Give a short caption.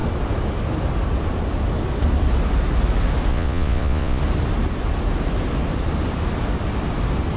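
Athabasca Falls in heavy flood, swollen with snowmelt, with loud, steady rushing and a deep low rumble of the floodwater pouring over the rocks.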